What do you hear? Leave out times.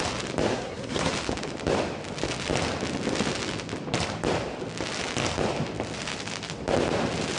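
Fireworks going off in quick succession.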